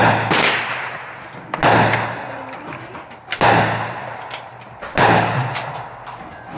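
9mm Glock pistol fired four times, roughly one and three-quarter seconds apart, each sharp shot trailing off in echo. A few fainter cracks fall between them.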